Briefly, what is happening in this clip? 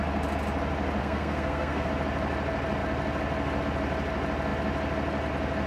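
International 966 tractor's diesel engine idling steadily, heard from inside its cab.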